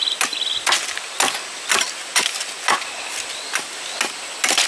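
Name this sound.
chopping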